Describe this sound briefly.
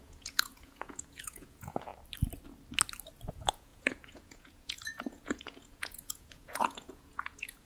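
Close-miked chewing of soft rice cake: many small, irregular wet mouth clicks and smacks.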